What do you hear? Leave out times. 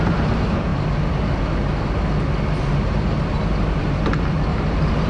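Large self-propelled crop sprayer's diesel engine running steadily as it drives slowly past.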